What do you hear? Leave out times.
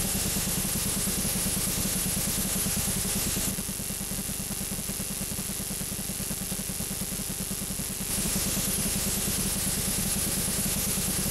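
Steady low buzzing hum with an even hiss over it, unchanging throughout: the noise of a blank, unrecorded stretch of videotape.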